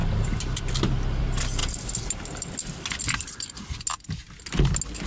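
Car interior as the car pulls up: the engine hums low for about two seconds, then goes quiet, while keys jangle and small clicks and rattles continue, with a thud near the end.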